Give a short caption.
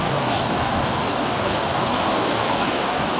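Canal water rushing and churning through a concrete sluice where a small canal branches off a larger one. It is a loud, steady rush of water with no breaks.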